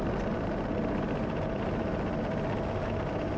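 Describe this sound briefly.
A New Holland compact track loader's diesel engine runs steadily while it carries a round hay bale on its bale spear.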